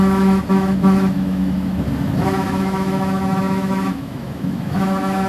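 Truck horn held in long, steady blasts, heard from inside the cab, with a motor rumble underneath. The horn breaks off twice, about a second in and again about four seconds in.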